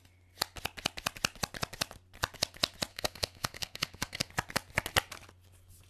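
A Lenormand card deck being shuffled by hand: a quick, dense run of card clicks and flicks that starts about half a second in and stops shortly before the end.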